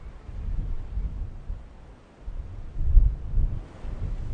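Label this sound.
wind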